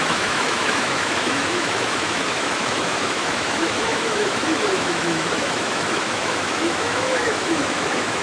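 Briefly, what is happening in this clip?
Steady rushing of water from the Fonias mountain stream and its cascade.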